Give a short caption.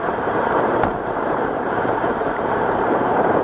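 Steady rushing noise of a moving bicycle ride: wind over the camera's microphone mixed with tyres rolling on a paved path, even in level throughout.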